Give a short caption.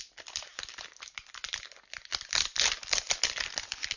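Plastic wrap and packaging on a perfume box crinkling and tearing as it is unwrapped by hand, with many irregular crackles and sharp ticks.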